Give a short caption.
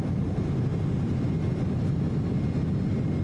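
Cabin noise inside an Embraer E190 jet airliner in flight, its CF34 turbofan engines running steadily: a low rumble with faint steady whines on top.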